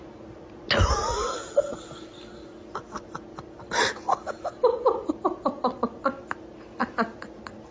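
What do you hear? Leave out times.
French bulldog puppy asleep on its back, snoring in two long, low snores.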